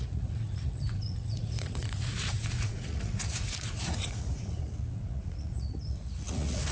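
Soft, intermittent brushing and scraping as a brush and knife clean dirt off a bolete mushroom, over outdoor ambience with a steady low rumble and a couple of faint high bird chirps. A louder rustle comes near the end.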